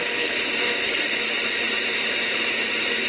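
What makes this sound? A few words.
water faucet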